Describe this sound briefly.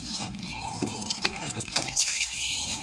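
Water pouring in a thin stream from a car door's drain hole and splattering and dripping into a puddle on brick paving, with many small drip ticks over a steady trickle.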